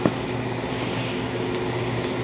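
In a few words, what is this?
handling noise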